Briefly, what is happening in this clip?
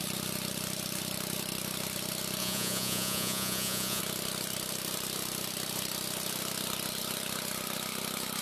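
Motorcycle engine converted to drive a water pump, running steadily under load.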